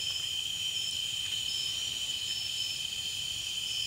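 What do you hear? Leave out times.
Evening insects such as crickets.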